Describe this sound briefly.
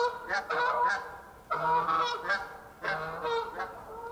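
A group of geese honking, many calls following and overlapping one another without a break.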